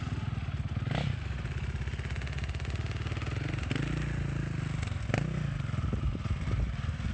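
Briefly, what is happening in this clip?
Dirt bike engines running and revving as they ride a banked wooden wall.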